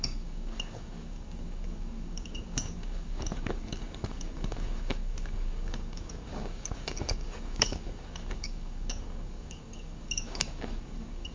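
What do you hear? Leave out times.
Slender wooden Honiton lace bobbins clicking and clinking against each other as pairs are crossed and twisted. The clicks are short, sharp and irregular, with a few louder knocks among softer ones.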